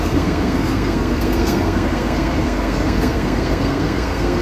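Ursus city bus in motion, heard from inside the passenger cabin: a steady rumble of drivetrain and road noise, with a few light clicks and rattles from the interior fittings about one and a half seconds in.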